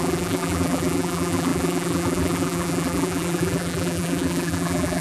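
Small gasoline engines powering a gold dredge, running steadily, with water rushing through the sluice box over the matting.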